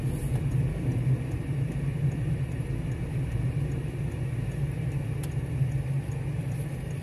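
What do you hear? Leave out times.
Car driving, engine and road noise heard from inside the cabin as a steady low rumble.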